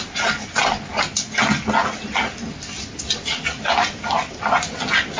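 Glue slime being stirred with a spatula in a glass bowl as contact lens solution and baking soda activate it: irregular wet, sticky squelches several times a second, with the spatula scraping the glass. The slime is starting to pull away from the sides of the bowl.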